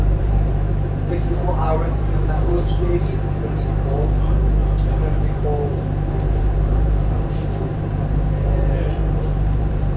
interior train subway metro standing at quiet suburban railway station
field-recording, idling, interior, light-rail, metro, standing, station, stopped, subway, train, travel, travelling, underground, waiting